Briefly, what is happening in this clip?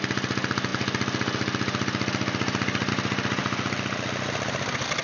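A 1972 Sears Suburban SS15 garden tractor's engine running steadily under load while pulling a 920 lb water-filled steel lawn roller.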